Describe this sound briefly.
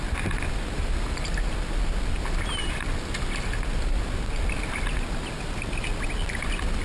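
A plastic kayak being paddled: the paddle blades dipping, splashing and dripping, with scattered light knocks, over a steady low rumble.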